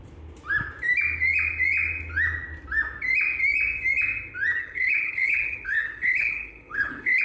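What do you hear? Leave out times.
Grey cockatiel calling.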